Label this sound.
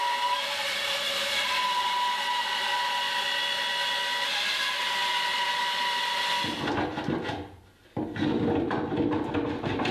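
woodworking tools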